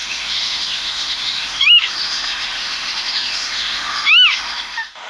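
Wild birds chirping and twittering in a busy chorus. Over it one bird gives a loud, clear call three times, about every two and a half seconds, each a single note that rises and falls. Near the end the background changes abruptly to a quieter, different birdsong ambience.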